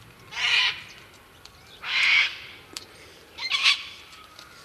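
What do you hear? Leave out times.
Gang-gang cockatoo calling.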